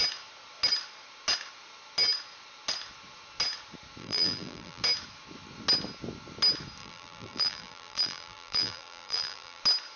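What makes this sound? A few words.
hammer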